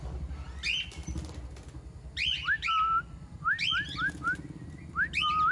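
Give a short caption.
Caged pet cockatiels and budgerigars calling.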